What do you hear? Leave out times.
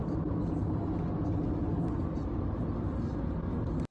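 Steady low rumble inside a car's cabin, engine and road noise.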